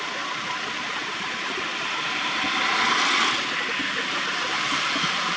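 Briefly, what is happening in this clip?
Outdoor background noise.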